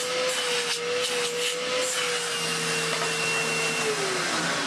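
Hoover Purepower U3456 Autosense upright vacuum cleaner running, a steady motor whine over the rush of air, with a thin high whistle for a while in the middle; the whine drops in pitch near the end. The freshly refurbished machine sounds okay.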